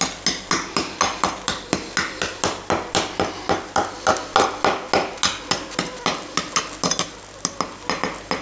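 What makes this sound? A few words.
knife tapping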